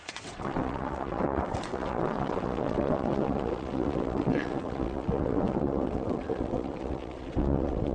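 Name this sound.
thunderstorm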